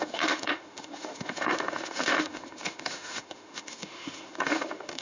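Pokémon trading cards being handled and laid down by hand: several short rustling scrapes of card against card and table.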